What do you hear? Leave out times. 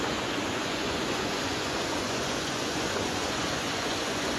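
Water rushing steadily over a dam's spillway gates and down the spillway.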